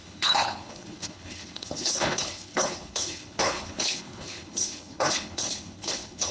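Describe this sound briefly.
Metal spatula stirring and scraping coriander, cumin and white sesame seeds as they roast in a steel kadai.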